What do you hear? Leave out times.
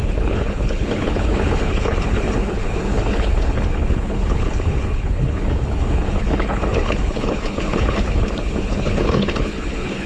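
Electric mountain bike riding over a rough, stony track: tyre rumble and the rattle and clatter of the bike, with wind buffeting the microphone.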